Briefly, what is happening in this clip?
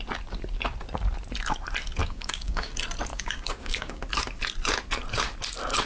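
Close-miked eating: shell cracking and peeling off large raw tiger prawns and the meat being chewed, a steady run of small crackles, clicks and wet mouth sounds.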